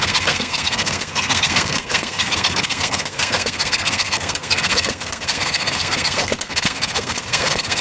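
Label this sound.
hit-and-miss engine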